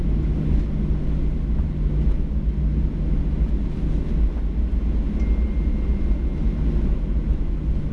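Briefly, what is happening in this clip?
Boeing 737-800's CFM56-7B jet engines running at taxi power as the airliner rolls along the taxiway, heard from inside the cabin: a steady low rumble with a low hum that shifts slightly in pitch.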